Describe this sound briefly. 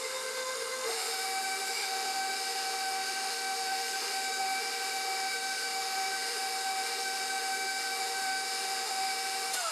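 Electric stand mixer's motor whining steadily as its wire whisk beats whipping cream into a cream-cheese frosting.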